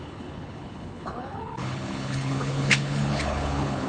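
Pet hens clucking, with a short rising call a little over a second in. A steady low hum runs from about two seconds in until shortly before the end, with a sharp click about three seconds in.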